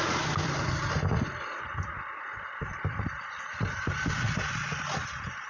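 Soft, irregular low thumps and knocks, several half a second in places, over a faint steady hiss: handling noise while adhesive is squeezed from a tube by hand.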